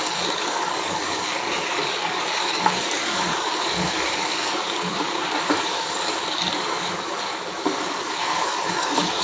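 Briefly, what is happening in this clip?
Fried cauliflower florets being stirred into sauce in a non-stick kadai on a gas flame: the sauce sizzling, with a spatula scraping and tapping against the pan.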